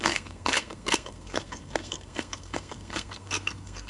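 Raw cucumber stick being bitten and chewed: a quick run of crisp crunches in the first two seconds, then softer, smaller chewing crunches.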